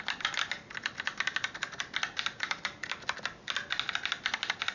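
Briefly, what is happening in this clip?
Typing on a Razer BlackWidow Lite mechanical keyboard with Razer Orange tactile switches: quick runs of keystroke clacks with short pauses between the runs.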